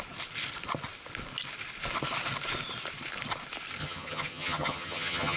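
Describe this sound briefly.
A hiker's footsteps crunching through leaf litter and twigs on a forest trail, with brush rustling as it is pushed past.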